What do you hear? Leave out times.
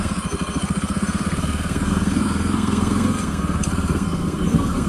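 Bajaj Pulsar NS200 motorcycle's single-cylinder engine running.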